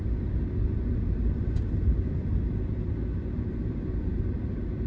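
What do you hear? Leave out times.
Steady low rumble of tyre and road noise heard inside a moving Tesla electric car's cabin, with no engine note.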